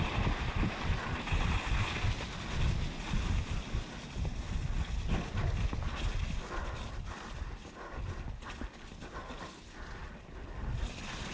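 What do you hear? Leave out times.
Mountain bike riding a snowy, muddy trail: tyres rolling and wind buffeting the microphone, with knocks and rattles from the bike over bumps.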